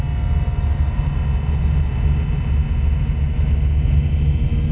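A steady, loud, low rumbling drone with faint held tones above it, without any break or impact.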